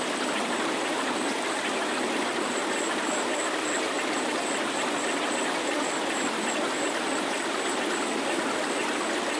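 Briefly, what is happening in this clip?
Steady rushing noise, like a stream or hiss, with no deep bass, from a resonant subliminal healing sound track. A faint high-pitched tone pulses quickly above it in stretches.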